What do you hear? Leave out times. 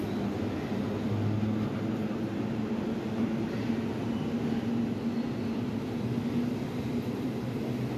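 Vintage R1/R9 subway cars rumbling along the track in a steady low roar.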